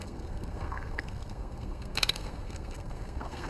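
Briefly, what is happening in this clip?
Kayak hull moving through thick floating moss, water swishing and sloshing against it, over a steady low rumble of wind on the microphone. A few light clicks.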